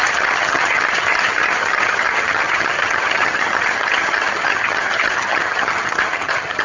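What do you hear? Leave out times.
Audience applauding, many hands clapping together.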